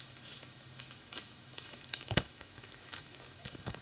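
Clear plastic trading-card sleeves being handled and unfolded: light crinkling and rustling with scattered small clicks, the sharpest tap about two and a half seconds in and another near the end.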